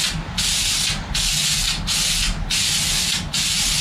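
Aerosol spray can of wrinkle-finish paint hissing in short passes, each about half a second to a second long, with brief breaks between them as a heavy coat goes onto a steel bracket.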